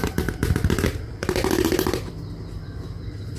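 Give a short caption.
Rapid crackling clicks of small hard-plastic toy kitchen pieces being handled, in two bursts.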